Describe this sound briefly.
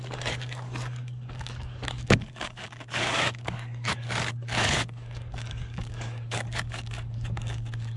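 Asphalt T-lock shingles scraping and rustling as they are slid and hooked into place by hand on a roof deck, in repeated strokes.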